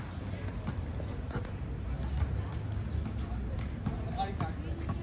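Outdoor park ambience: a steady low rumble with scattered short knocks and distant voices of people, clearest about two-thirds of the way through.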